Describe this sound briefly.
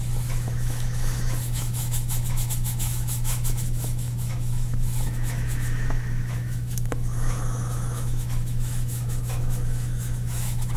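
A paintbrush scrubbing and swishing acrylic gouache onto sketchbook paper in repeated short strokes, over a steady low hum.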